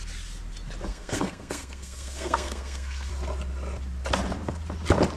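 Scattered short knocks and rustles from brake parts and tools being handled, over a steady low hum.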